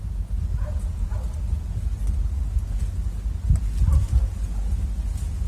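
Sneakers shifting and scuffing on a fallen log's bark, with a few knocks close together about three seconds in, over a steady low rumble.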